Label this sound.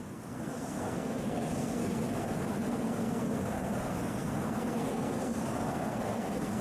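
noise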